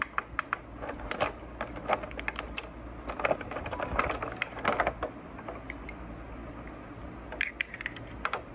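Clear moulded plastic packaging tray crackling and clicking as a handheld smartphone gimbal is worked loose and lifted out of it, with a busy spell of clicks in the first half and another cluster near the end.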